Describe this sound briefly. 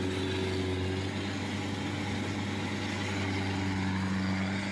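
Kubota DC-105X rice combine harvester working in the field, its diesel engine running steadily under load. The mechanical noise of the cutting and threshing gear runs over the engine, and the engine note wavers slightly as the machine moves and turns.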